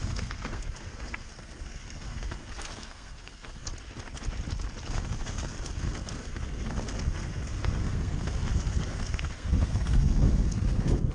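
Mountain bike rolling down rocky dirt singletrack: tyres crunching over loose stones, with many small clicks and knocks from the bike rattling. Wind buffets the microphone, louder near the end.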